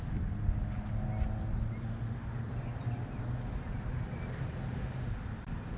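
Wind buffeting the microphone with a low rumble, while a bird gives a short, high whistled chirp three times.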